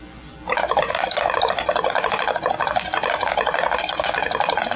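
Air bubbling through lime water in a glass flask, drawn down through the liquid by sucking on a glass tube: a dense, rapid crackle of small bubbles that starts about half a second in and keeps going.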